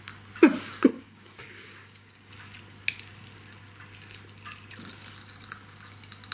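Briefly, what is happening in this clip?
Popping candy crackling in a mouth: faint, scattered little pops and clicks at an irregular pace.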